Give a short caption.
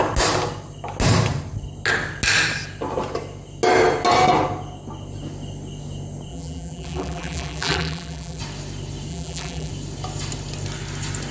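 Metal cookware knocking and clinking at a gas stove.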